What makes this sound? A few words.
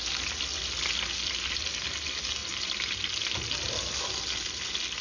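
frying food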